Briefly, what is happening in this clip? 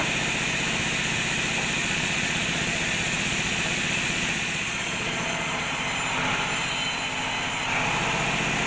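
Sawmill bandsaw running and ripping a teak slab lengthwise into boards: a loud, steady machine noise with the blade's cutting sound, which shifts several times as the wood is fed through.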